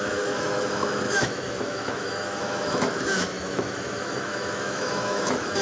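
National juicer-blender's electric motor running steadily while juicing fruit, a continuous whir, with about three short clicks along the way.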